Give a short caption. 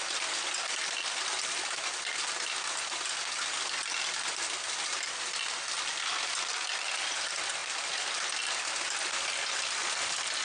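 LEGO Great Ball Contraption modules running: dozens of small plastic balls clicking and rattling continuously through plastic tracks, lifts and gear wheels, over the steady whir of the LEGO train motors that drive them. The clatter swells now and then as batches of balls drop through.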